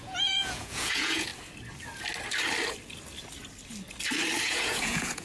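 A cat meows once, then a cow is milked by hand: short hissing squirts of milk from the teat, a few seconds apart, aimed at the cat.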